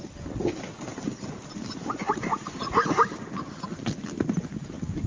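Hooves of a herd of running plains zebras and walking Cape buffalo clattering on dry, stony ground, many quick uneven knocks, with a burst of short animal calls about two seconds in.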